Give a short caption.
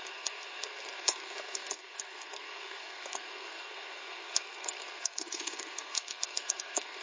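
Computer keyboard typing in short runs of quick keystrokes with pauses between them.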